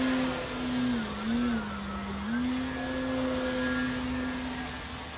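Thunder Tiger E-Hawk 1500 electric glider's motor and propeller in flight, a faint steady whine. Its pitch dips twice about one to two seconds in, then comes back up and fades out near the end.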